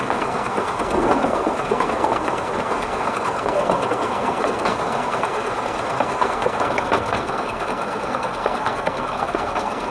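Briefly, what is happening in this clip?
A 12¼-inch gauge steam locomotive built by the Exmoor Steam Railway, running along the track as heard from its footplate: a steady mechanical clatter of exhaust, motion and wheels, full of small rapid clicks.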